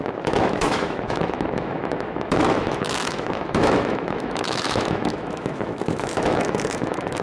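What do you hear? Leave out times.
Fireworks going off.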